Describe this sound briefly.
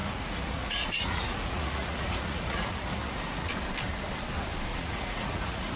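Scallion pancake sizzling in hot oil in a round pan over a steady low hum, with a metal spatula clicking and scraping against the pan a few times.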